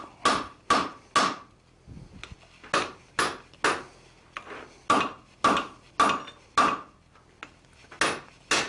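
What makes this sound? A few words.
hammer on anvil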